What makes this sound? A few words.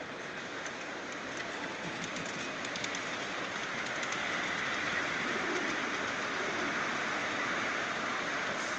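miniature train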